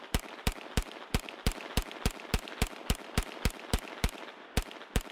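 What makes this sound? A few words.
pistol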